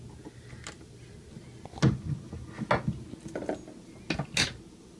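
Several sharp clicks and knocks of hand-handled gear on a hard counter, starting about two seconds in, with the loudest near the end.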